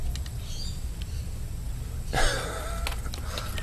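Low, steady rumble of wind on the microphone with a few faint clicks, and one short, loud burst about two and a half seconds in.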